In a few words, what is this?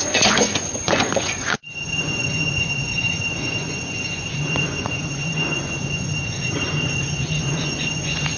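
insects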